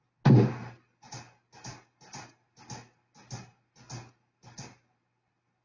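A sharp knock about half a second in, followed by a run of light, evenly spaced clicks, roughly two a second.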